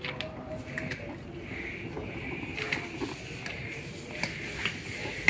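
A cat eating dry kibble from a plastic gravity-feeder bowl: faint, irregular crunches and clicks over a soft hiss.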